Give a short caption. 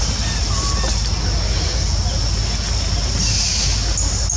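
Steady, high-pitched insect drone of outdoor forest ambience.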